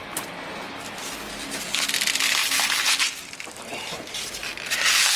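Bunch of fresh asparagus being handled and broken, giving two bursts of crunching and crackling: one about one and a half seconds in and one near the end as it goes into the crock pot.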